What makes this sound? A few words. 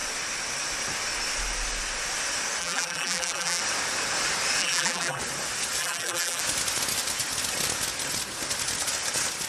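fireworks fountain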